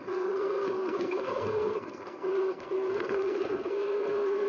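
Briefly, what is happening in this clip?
Sur-Ron X electric dirt bike's motor and drivetrain whining with a steady pitch, cutting out briefly several times and coming back. Occasional clicks and knocks from the bike over the rough trail.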